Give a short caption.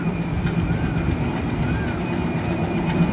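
Diesel locomotive of an approaching train, still out of sight, running with a low steady rumble that grows gradually louder.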